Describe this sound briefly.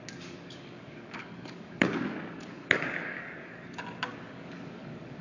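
Arrows loosed from compound bows and striking target butts in a gym hall.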